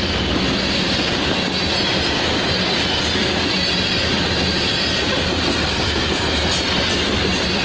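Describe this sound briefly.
Loaded covered hopper cars of a freight train rolling past close by: steady wheel-on-rail rumble with clicking over the rail and a faint high squeal from the wheels.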